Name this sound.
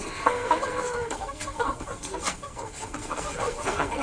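chicken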